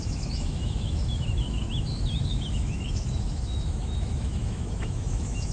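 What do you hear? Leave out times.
Farmyard ambience.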